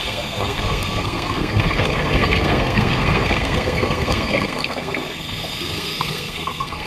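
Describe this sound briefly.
Scuba diver breathing underwater through a regulator.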